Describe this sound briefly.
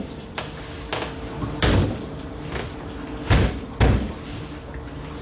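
A dozen or so irregular knocks and thumps as a used RV window is pushed and worked into its cut opening in a camper's side wall, its frame knocking against the wall panel.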